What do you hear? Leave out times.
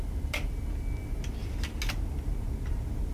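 A steady low rumble with a few sharp clicks as a DVD is loaded into a laptop's disc tray.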